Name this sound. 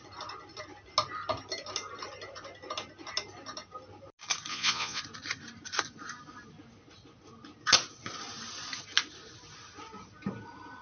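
teaspoon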